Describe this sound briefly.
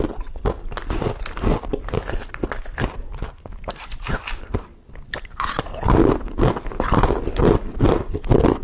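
Ice cubes bitten and chewed close to the microphone.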